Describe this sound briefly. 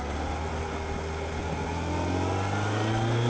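1977 Kawasaki KZ1000's air-cooled inline-four engine pulling away from a stop and accelerating.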